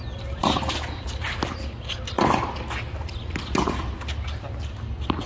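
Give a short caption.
Tennis rally on a hard court.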